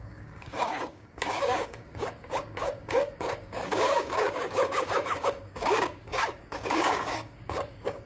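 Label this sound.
strainer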